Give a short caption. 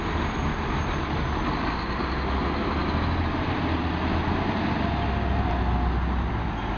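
Diesel engine of a Crane Carrier garbage truck with a Heil rear-loader body, pulling away and revving up and settling several times.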